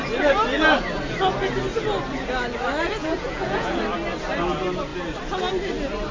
Istanbul Galata Bridge soundwalk
recording of the walk from the market tunnel on to the lower deck of the bridge